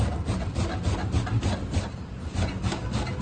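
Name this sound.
food preparation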